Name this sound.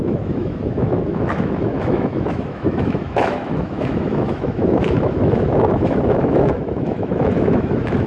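footsteps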